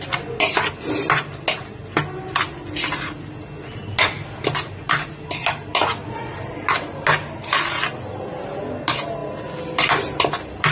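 Metal spoon stirring a dense, wet filling of ground tripe and rice in a bowl, clinking and knocking against the bowl's sides at irregular intervals, roughly one to two strikes a second, with a couple of short lulls.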